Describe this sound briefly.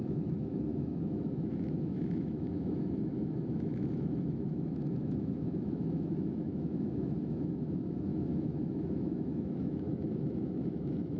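Steady rumble of engine and airflow noise inside the cabin of an Airbus A320 with CFM56-5B engines, holding an even level throughout.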